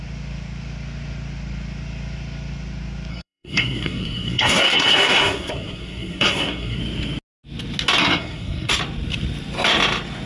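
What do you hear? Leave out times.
Clanks, clicks and knocks of metal being handled while a propane camp stove is set up: a propane cylinder fitted to the stove's regulator and a skillet set on the burner grate. The sound comes in several short pieces with abrupt cuts between them.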